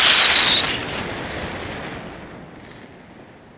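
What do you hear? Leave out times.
Loud rush of airflow buffeting the microphone during a paragliding flight, with a thin high whistle over it.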